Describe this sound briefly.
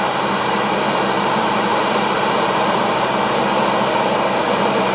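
Fendt tractor's diesel engine running steadily under load while pulling a loaded forage wagon on a steep slope.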